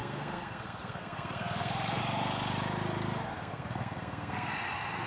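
A motorcycle passing along the street, its engine growing louder to a peak about two to three seconds in, then fading away.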